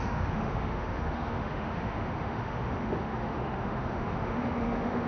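Steady background rumble of distant road traffic, with a low hum that grows slightly stronger in the second half.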